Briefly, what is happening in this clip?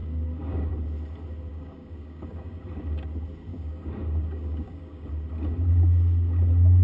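Outboard motor running with the boat under way, over the rush of wind and water.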